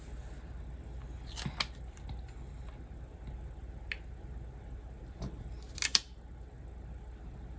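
Sticker and paper being handled and pressed onto a planner page: a few soft clicks and taps of fingertips and nails on paper, the loudest about five and a half seconds in, over a low steady hum.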